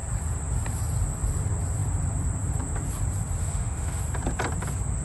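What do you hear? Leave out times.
Insects chirring steadily in a high thin tone over a low outdoor rumble.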